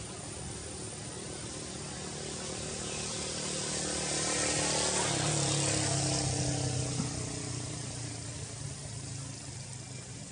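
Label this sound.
vehicle engine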